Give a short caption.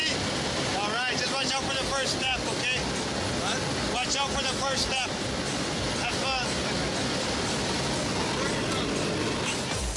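Small plane's engine and propeller droning loudly and steadily inside the cabin, with voices raised over it.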